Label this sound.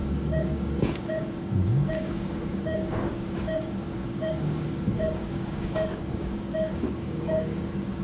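patient monitor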